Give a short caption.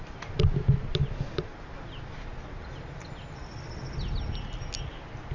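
Outdoor background noise with birds chirping.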